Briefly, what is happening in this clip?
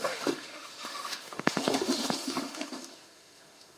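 Toilet flushing.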